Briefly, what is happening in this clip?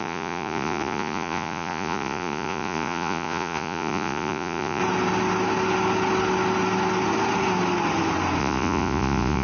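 Heavily loaded log truck's diesel engine revving hard under load as the truck tries to pull through deep mud, its pitch rising and falling.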